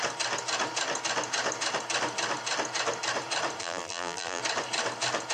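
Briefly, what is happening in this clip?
Electric domestic sewing machine running steadily, its needle stitching in a rapid, even rhythm as a narrow fabric tie is sewn together.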